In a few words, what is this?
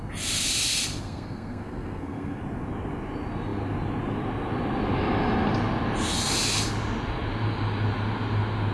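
owl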